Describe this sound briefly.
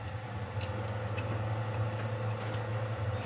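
Steady low mechanical hum of a workshop machine running, with a few faint metallic clicks as a hex key turns the housing bolts of a hydraulic pump clamped in a vise.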